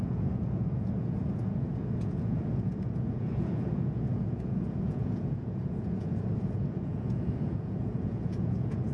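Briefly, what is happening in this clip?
Steady, even cabin noise inside an Airbus A340-600 climbing out after take-off: the rumble of its four Rolls-Royce Trent 500 engines at climb power, mixed with airflow over the fuselage, strongest low down and unchanging.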